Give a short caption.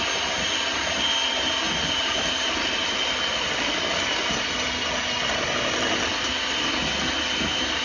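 Electric hand mixer running steadily at speed, its beaters whipping egg yolks and powdered sweetener in a stainless steel bowl.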